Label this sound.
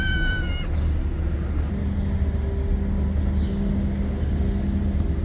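cat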